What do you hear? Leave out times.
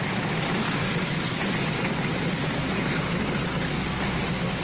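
Diesel locomotive hauling a passenger train, its engine running steadily.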